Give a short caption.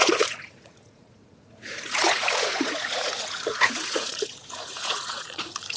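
Water being poured or splashed, in two bursts.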